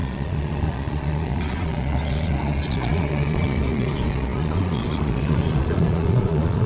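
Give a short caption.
Bern city tram passing close by, its steel wheels rumbling on the rails. The sound swells as it goes by, with a few sharp clicks over the rail joints and a faint high whine, over steady street traffic.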